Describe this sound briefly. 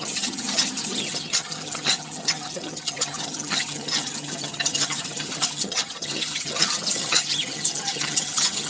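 Water pouring from a thin plastic tube and splashing into a small toy tank car and a shallow pool, with many light clicks and ticks.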